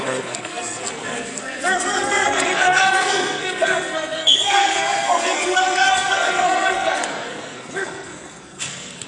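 Spectators talking and laughing in an arena hall, with a brief high steady tone about four and a half seconds in. The voices fade over the last few seconds.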